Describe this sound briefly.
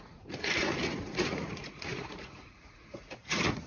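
A one-month-old Alaskan malamute–husky cross puppy making soft low grunts and coo-like whimpers, with cloth rustling.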